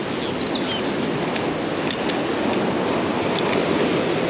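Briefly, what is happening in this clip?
Steady wind noise on the microphone over the wash of surf, with a few faint clicks.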